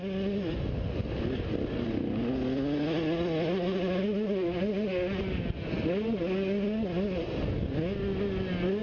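Two-stroke motocross bike engine heard from on the bike, revving up and dropping back again and again as the rider accelerates and shifts through the gears. It fades in during the first half-second.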